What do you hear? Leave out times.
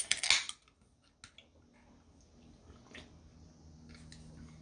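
Aluminium drink can of Liquid Death iced tea being cracked open.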